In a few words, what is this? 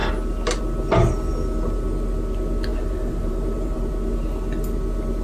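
spatula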